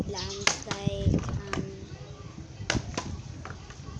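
Plastic water bottle knocking on a concrete floor as it is set down and handled for bottle flips: a few sharp knocks, two close together about a second in and two more near the end.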